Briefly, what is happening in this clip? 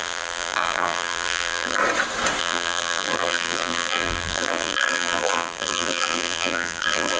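A metal spoon stirring and scraping beef and tomatoes in an aluminium cooking pot, with irregular clinks and scrapes of metal on metal over a light sizzle of frying in oil. The tomatoes are being fried down until they soften.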